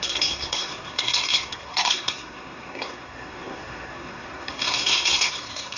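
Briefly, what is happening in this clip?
Ice cubes rattling and clinking in a glass of cold water as it is handled, drunk from and stirred, in several short bursts.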